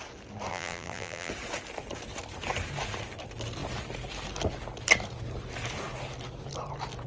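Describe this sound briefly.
Close-up chewing and lip smacking on a mouthful of Whopper burger with onion rings inside, faint, with a few sharp clicks.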